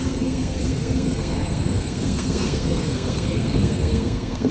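XY-GU-27B two-head napkin packing machine running: a steady mechanical drone.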